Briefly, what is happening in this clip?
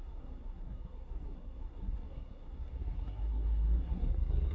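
A car driving on the road.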